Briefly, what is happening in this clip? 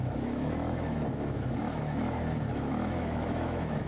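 Quad (ATV) engine running under way on a rough trail, its pitch rising and falling as the throttle opens and closes.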